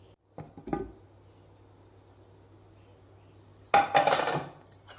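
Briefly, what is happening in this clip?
A steel ladle clanking and scraping against the aluminium pressure-cooker pot while stirring soup.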